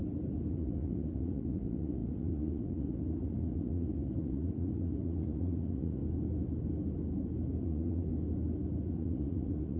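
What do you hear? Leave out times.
Cabin noise of a Southwest Airlines Boeing 737 during the climb after takeoff: the jet engines and the air rushing past the fuselage make a loud, even rumble with a deep hum, unchanging throughout.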